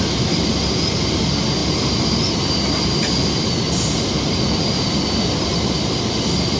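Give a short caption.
Korean-built (Hyundai Rotem) K-Train metro car running between stations, heard from inside by the door.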